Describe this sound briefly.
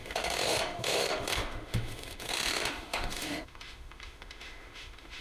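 Hand tools and parts being handled while a 12-speed bicycle drivetrain is fitted: sharp metal clicks and scrapes of chain pliers on the chain and of a shift cable and housing being worked.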